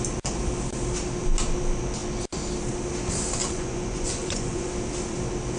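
Steady hum and hiss of a running computer's fan, with a few light clicks and a soft thump about one and a half seconds in.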